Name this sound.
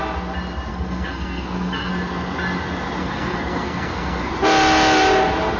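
freight train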